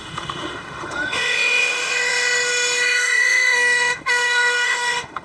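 A vehicle horn blown in one long steady blast of about three seconds, then after a brief break a second blast of about a second, over road and wind noise.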